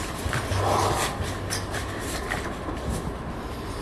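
Playing cards and chips handled on a felt poker table: a few scattered, faint clicks and rustles, mostly in the first two seconds, over a steady low hum.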